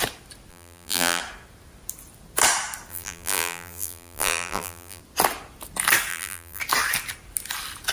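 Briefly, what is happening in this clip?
Slime handled with bare hands, pulled from its plastic tub and squeezed: an irregular run of sticky pops, clicks and crackles.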